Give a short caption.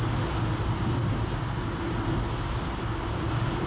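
A car driving steadily on an asphalt highway: a continuous low rumble of tyres on the road and the car running, with no sudden events.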